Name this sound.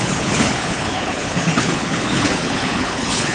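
freight train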